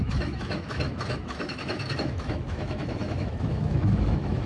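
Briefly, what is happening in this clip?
Roller coaster train's anti-rollback ratchet clacking quickly and evenly as the chain lift hauls the train up the lift hill, over the low rumble of the lift chain and train.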